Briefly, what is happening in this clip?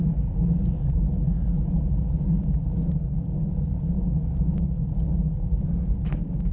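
Steady wind rumble on the microphone of a camera mounted on a moving road bike.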